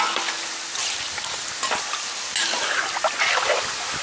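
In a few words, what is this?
deep frying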